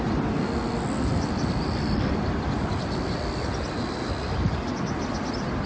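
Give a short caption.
Steady outdoor rumble of distant engine noise, with short high chirps repeating throughout.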